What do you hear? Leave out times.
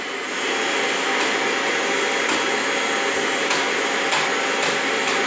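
Bagged upright vacuum cleaner running with its hose and floor wand being pushed over a tiled floor.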